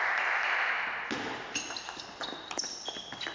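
Table tennis rally: a celluloid ball being struck and bouncing on the table in quick clicks, with short high squeaks of players' shoes on the court floor in the middle. A loud rush of noise opens it and fades over the first second.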